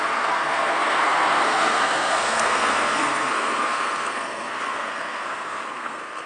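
A vehicle passing along the street: a smooth rush of traffic noise that swells to its loudest about one and a half seconds in, then fades away.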